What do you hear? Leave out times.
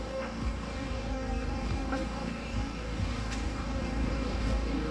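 Pressure washer engine running steadily while a rotary surface cleaner spins over wet concrete.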